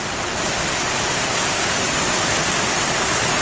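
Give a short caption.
Waterfall: a steady rush of water pouring over rocks into a pool, growing slowly louder.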